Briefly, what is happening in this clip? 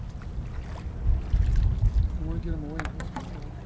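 Wind buffeting an outdoor microphone: a low rumble that swells and drops in gusts, over a faint steady low hum.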